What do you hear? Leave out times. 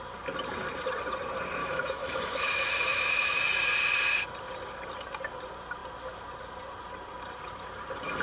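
Scuba diver breathing through a regulator underwater, in a slow even rhythm.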